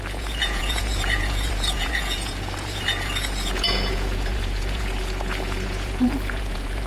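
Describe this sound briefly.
Kitchen dishes and utensils clinking as food is plated.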